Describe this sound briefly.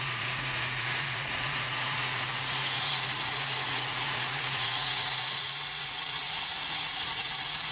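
Turbocharged Toyota Avanza Veloz 1.5's engine heard from inside the cabin at highway speed, a steady drone that steps up in pitch as the throttle opens.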